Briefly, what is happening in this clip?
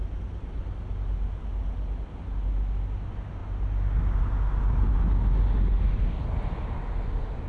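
Road traffic driving past on a main road.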